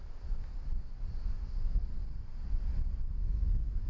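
Wind buffeting the microphone: a loud, uneven low rumble. Insects chirr faintly and steadily in the background.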